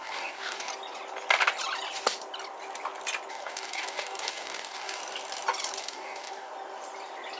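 Hand work under a car on a lift: scattered knocks and clatter of panels and tools, loudest about one to two seconds in, over a steady background hum.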